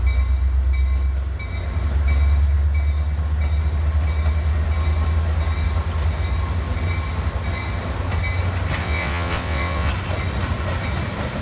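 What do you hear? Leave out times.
Metra commuter train passing close by.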